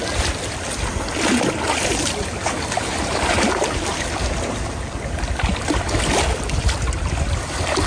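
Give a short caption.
Small waves of a calm sea lapping and splashing in shallow water over stones.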